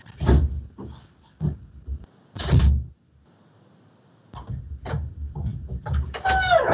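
A door and a series of sharp knocks and thumps, as someone comes back in with a delivery. A short wavering pitched sound comes near the end.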